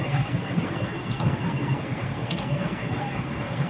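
Two short, faint double clicks of a computer mouse about a second apart, with a fainter click near the end, over near silence.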